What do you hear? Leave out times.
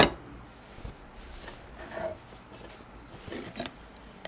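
A nonstick frying pan and a ceramic plate knocking and clattering in scattered sharp clinks as a half-cooked Spanish tortilla is flipped out onto the plate and slid back into the pan.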